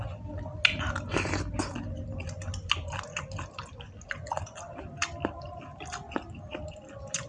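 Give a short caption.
A person chewing and slurping spicy chicken noodles close to the microphone, with many irregular wet smacks and clicks.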